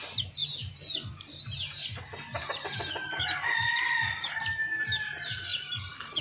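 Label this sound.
chicken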